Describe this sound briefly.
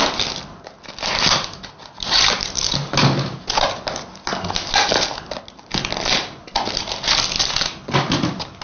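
Clear plastic wrap on trading card boxes being torn open and crinkled off by hand, in a long run of short, irregular tearing and crinkling bursts.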